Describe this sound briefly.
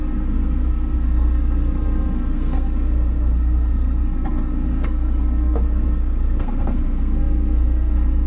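Steady low rumble of a running engine, with a steady hum and a few faint clicks.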